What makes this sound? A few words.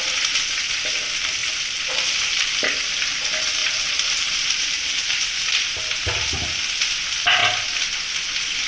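frying onions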